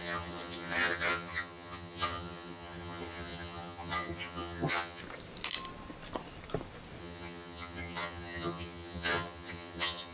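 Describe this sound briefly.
Fork and spoon clinking and scraping against a ceramic plate during a meal, in irregular sharp clinks, with chewing between them.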